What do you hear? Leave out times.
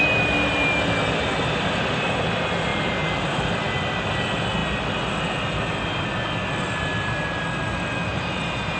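Airliner turbofan engine running steadily with a loud roar and a high whine.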